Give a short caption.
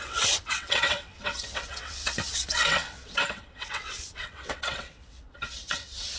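A foam sleeve being forced down over a steel load bar, rubbing and scraping in uneven strokes, with several sharp metal clinks as the bar knocks against the metal tube it stands on. The foam is lubricated with WD-40 but still grips the bar.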